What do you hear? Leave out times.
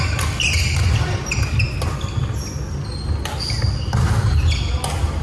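Badminton doubles rally in a large hall. Sharp racket hits on the shuttlecock and short squeaks of shoes on the wooden court floor come again and again over a steady low rumble.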